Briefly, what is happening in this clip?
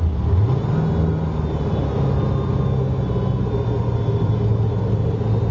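Inboard engine of a 2001 Moomba Outback ski boat running warm at around 2,000 to 2,500 rpm.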